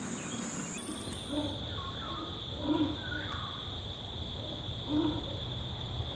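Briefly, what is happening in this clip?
Outdoor garden ambience: a steady high-pitched insect drone.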